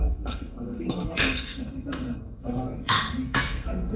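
Metal spoons and forks clinking and scraping against plates as two people eat, with the sharpest clinks about one and a half seconds in and twice near the end.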